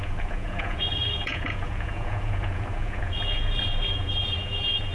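Steady low kitchen hum, with a sharp knock against the cooking pan, followed quickly by a smaller one and a half, about one and a half seconds in as the fried brinjals go into the simmering gravy. A thin high tone sounds briefly about a second in and again from a little after three seconds.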